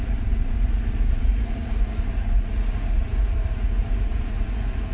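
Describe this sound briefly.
Aircraft pushback tug's engine running under load as it moves an Airbus A320 by a towbar on its nose gear.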